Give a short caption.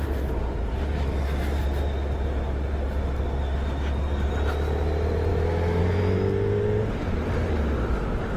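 Motorcycle engine running under way, heard from the rider's own bike over a steady low rumble.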